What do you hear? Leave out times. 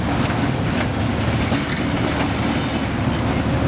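Two big demolition excavators, 'The Genius' and a Cat 390F STC UHD, running their diesel engines under load as their hydraulic concrete shears crush a concrete bridge deck. There is a steady heavy rumble.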